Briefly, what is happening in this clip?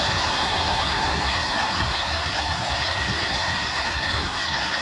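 John Deere 6215R tractor's six-cylinder diesel engine running steadily under load while pulling a reversible plough through the soil.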